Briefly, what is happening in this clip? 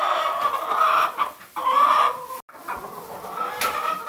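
Domestic chickens clucking, several hens calling over one another, with a few brief breaks in the sound.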